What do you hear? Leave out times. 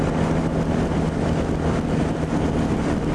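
Motorcycle engine running at a steady highway cruise, with wind rushing over the helmet-mounted microphone.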